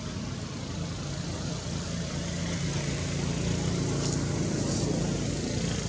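A motor vehicle's engine running steadily nearby, getting louder about halfway through, over an even outdoor background hiss.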